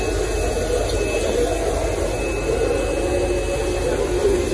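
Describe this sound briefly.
Steady droning hum of a cattle shed, mechanical in character.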